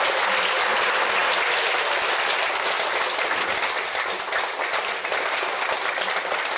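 Audience applauding: a dense, steady round of clapping that thins slightly near the end.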